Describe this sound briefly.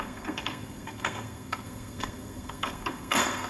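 Steel rigging hardware on a d&b subwoofer's front link being handled: a run of small metallic clicks and rattles as the link and its locking pin are worked.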